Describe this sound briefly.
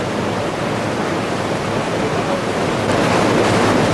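River in flood rushing and churning through the railings of a debris-clogged steel footbridge.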